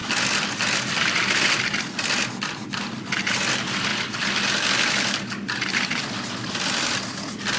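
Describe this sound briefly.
Many camera shutters clicking rapidly and overlapping, a press pool photographing at close range.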